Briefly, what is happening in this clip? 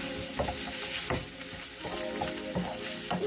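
Pork sizzling steadily in a frying pan as it is stir-fried with chili paste, with a few sharp knocks and scrapes of the spatula against the pan.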